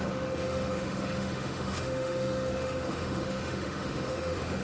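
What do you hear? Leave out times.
Steady mechanical hum with a constant mid-pitched tone over it, unchanging throughout.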